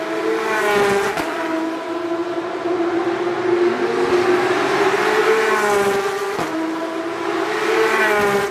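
Porsche 911 race cars' flat-six engines accelerating hard past the wall, the engine note climbing and dropping sharply at each upshift about every two seconds.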